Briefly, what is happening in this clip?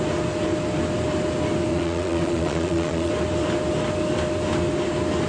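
Steady hum of forge-workshop machinery over the wash of water pouring from taps into a quenching trough.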